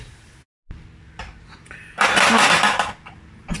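A loud burst of metallic clattering lasting about a second, from a metal roasting tin being taken out of the oven and set down on the hob. A faint low hum comes before it.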